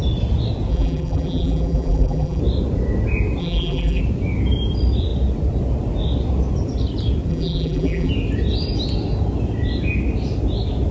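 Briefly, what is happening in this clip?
Several small birds chirping and singing in short, scattered calls over a steady low rumble of outdoor background noise.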